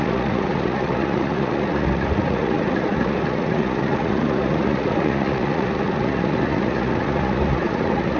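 Black domestic straight-stitch sewing machine running steadily as it stitches down a folded fabric edge.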